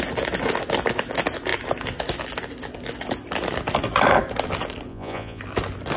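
Plastic Haribo gummy-candy bag crinkling and rustling as it is handled and cut open with scissors, with a louder rustle about three and a half seconds in.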